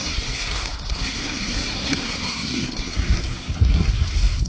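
Spinning reel being cranked to bring in a hooked fish, its gears giving a fine rapid whir, over low wind buffeting on the microphone that grows louder in the last couple of seconds.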